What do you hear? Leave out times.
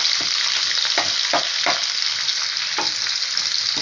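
Freshly added chopped onions sizzling in hot oil in a non-stick kadhai.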